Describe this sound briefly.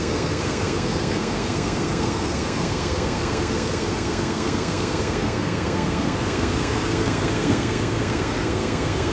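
Steady, loud drone of idling diesel railway engines alongside the standing passenger train, with a low hum running through it.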